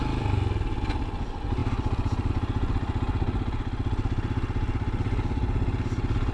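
Royal Enfield Himalayan's 411 cc single-cylinder engine running at low road speed, a steady beat of exhaust pulses; it briefly drops away near the end.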